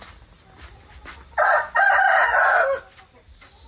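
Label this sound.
rooster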